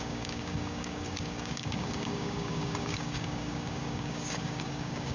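Scattered, irregular clicks and soft thuds of a horse's hooves and tack as it moves over grass, over a faint steady hum.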